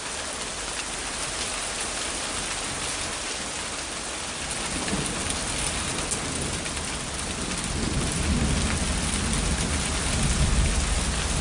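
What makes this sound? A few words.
thunderstorm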